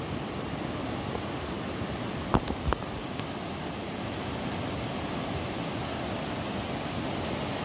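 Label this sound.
river rapids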